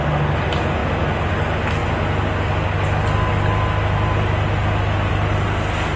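Steady low hum and hiss of background noise, with a few faint clicks.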